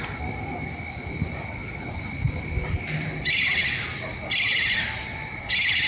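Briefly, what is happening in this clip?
Crickets at night: a steady high-pitched trill.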